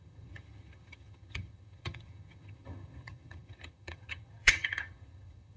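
Plastic bottle and phone case handled on a tiled counter: light clicks, two dull knocks about one and a half seconds in, then a sharp plastic snap with a few quick clicks about four and a half seconds in as the cap comes off the plastic sauce bottle.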